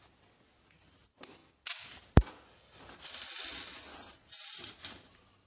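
A single sharp click about two seconds in, then rustling and high-pitched squeaks as a rider climbs onto a motorized bicycle; the engine is not running.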